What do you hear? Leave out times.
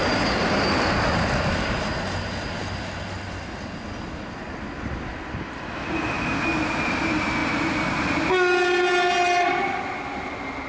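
City trams passing on ballasted track.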